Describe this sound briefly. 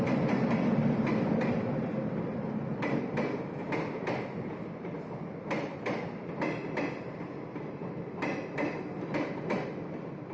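Wheels of a passing train of parcel vans and automobile-carrier coaches clacking over the rail joints again and again above a steady rumble.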